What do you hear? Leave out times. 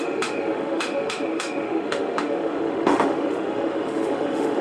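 Hand hammer striking a red-hot chain-Damascus steel blade billet on an anvil.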